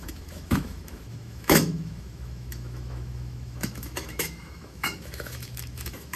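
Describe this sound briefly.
Camp gear handled with a series of sharp knocks and clinks.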